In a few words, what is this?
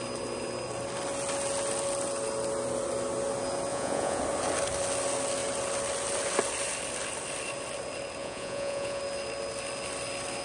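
vacuum cleaner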